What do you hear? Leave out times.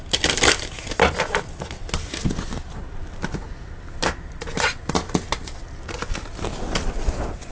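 A deck of tarot cards shuffled by hand.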